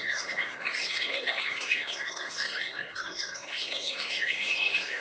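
Many caged white-rumped shamas singing at once in a contest: a dense, unbroken chorus of rapid overlapping chirps, whistles and trills.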